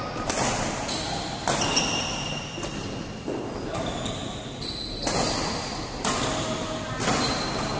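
Badminton racket strikes on a shuttlecock during a rally: sharp hits at irregular intervals of about half a second to a second, each echoing in the large hall.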